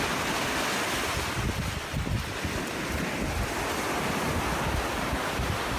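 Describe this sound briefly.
Ocean surf breaking and washing up a sandy beach, with gusty wind buffeting the microphone.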